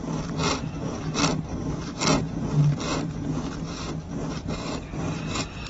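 Metal finger-shaped dip pen nib scratching across paper as it writes a row of looped strokes: a short, faint rasp with each stroke, about once a second.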